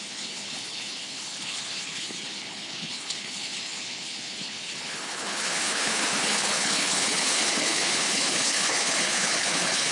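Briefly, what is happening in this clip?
Steady roaring hiss of a pressurised gas fire being fought with fire hoses, with water spray from the nozzles.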